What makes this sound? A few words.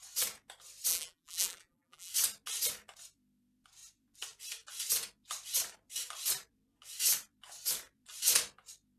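pneumatic system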